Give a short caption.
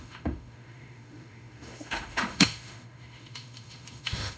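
Dog's paws knocking and scraping against a door and the phone lying under it, in short clusters of thuds.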